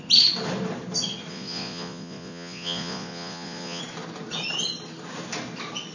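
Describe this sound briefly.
Caged European goldfinches giving short, sharp chirps at irregular intervals, with wing flutters as birds flit about the cages. A faint steady low hum runs underneath.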